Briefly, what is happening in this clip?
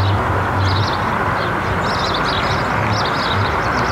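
After a moment of silence, small birds chirp repeatedly over the steady rumble of a distant class 152 electric locomotive hauling a container freight train.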